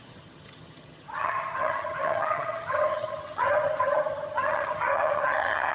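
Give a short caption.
A pack of deer hounds barking and baying in four bursts of rapid, overlapping calls with short pauses between. The last burst is the longest.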